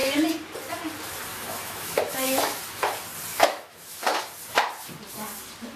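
A series of about six sharp knocks over a few seconds, with short snatches of voices between them.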